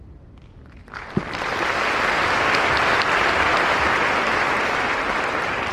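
Concert hall audience applauding. The clapping breaks out suddenly about half a second in, holds steady, and begins to die away near the end.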